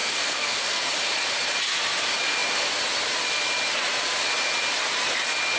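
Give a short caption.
Steady machine noise of a bottle palletizing line running.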